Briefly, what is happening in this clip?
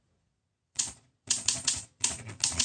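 Erika 5Tab portable manual typewriter being typed on: runs of sharp key strikes in bursts with short pauses between them.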